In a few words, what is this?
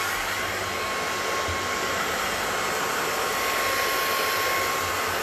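stick vacuum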